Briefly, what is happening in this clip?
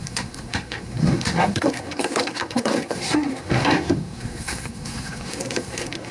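Paper and cardboard laptop packaging handled by hand, rustling and scraping, with many scattered sharp clicks and knocks.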